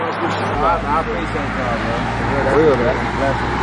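Voices of several people talking indistinctly, over a steady low rumble that sets in about a second in.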